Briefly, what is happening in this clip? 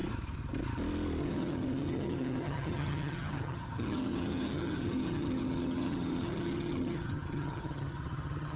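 KTM dirt bike engine running under the rider over rocky ground.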